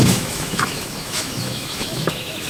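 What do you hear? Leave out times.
Footsteps on grass and scattered knocks and scrapes from a canoe being gripped by its rope handle and dragged across the grass.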